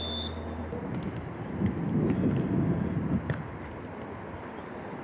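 Beach volleyball rally: a few sharp hits of the ball. A crowd cheers loudly for a couple of seconds in the middle, the loudest sound, with another ball hit as it dies down.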